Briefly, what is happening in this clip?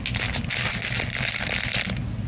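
Packaging crinkling and crackling as someone handles it and tries to open it by hand.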